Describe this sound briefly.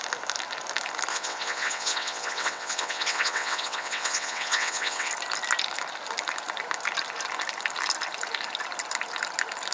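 Hot water poured in a thin stream from a small kettle into a pour-over coffee dripper, trickling and spattering onto the coffee grounds.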